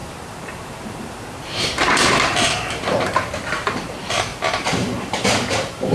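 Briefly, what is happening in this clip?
Sheet metal being clamped and bent on a hand-operated sheet metal brake.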